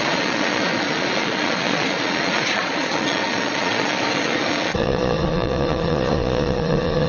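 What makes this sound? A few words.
motorcycle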